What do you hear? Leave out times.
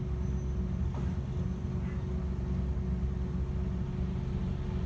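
Bus engine idling steadily, heard from inside the passenger cabin: a low drone with a constant hum over it.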